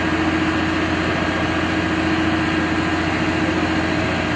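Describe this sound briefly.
Refuse collection truck's engine idling steadily with a constant hum.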